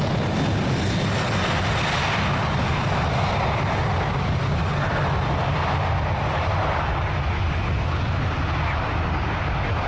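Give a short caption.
Southwest Boeing 737's twin jet engines spooling up.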